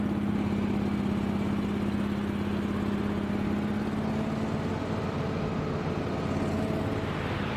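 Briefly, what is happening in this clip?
Billy Goat Z3000 stand-on leaf blower running, its 35-horsepower engine and fan giving a steady hum.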